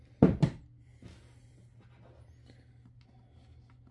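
Two quick knocks about half a second in, then faint rustling and a few small clicks of hands handling tools, screws and the metal mounting plate on a workbench.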